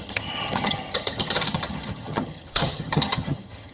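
Ratchet wrench working the timing belt tensioner nut on a Renault 1.5 dCi engine: a run of quick pawl clicks mixed with sharp metal knocks of the tool. The loudest knocks come at the very start and just under three seconds in.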